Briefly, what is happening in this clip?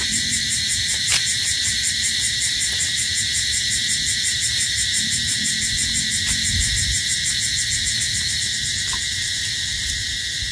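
Dense evening chorus of insects.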